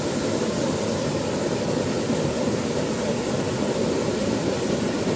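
Small waterfall pouring into a rock pool: a steady rush of falling water, heaviest in its low rumble.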